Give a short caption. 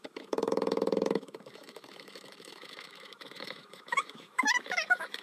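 A metal spoon stirring batter in a paper cup, with faint scraping and clinks.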